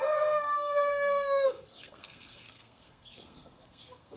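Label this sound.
rooster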